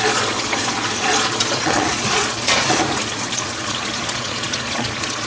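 Thick masala gravy bubbling and sizzling in oil in an aluminium pot, stirred with a spatula at first; the oil has separated, the sign that the masala is well fried. A single sharp knock comes nearly two and a half seconds in.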